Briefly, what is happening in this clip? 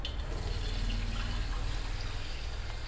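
Milk poured from a carton into a kadhai of hot ghee, a steady splashing pour.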